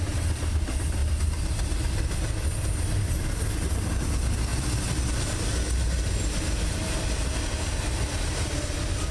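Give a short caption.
Double-stack intermodal freight train rolling past.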